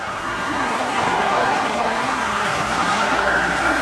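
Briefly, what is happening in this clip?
UK police sirens: a slow wail rising and falling.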